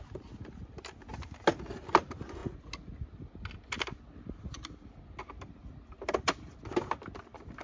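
Hard plastic housing of a Shark Navigator vacuum's floor nozzle clicking and knocking as it is handled, turned over and set down on a workbench: a string of irregular sharp clicks, a few louder knocks among them.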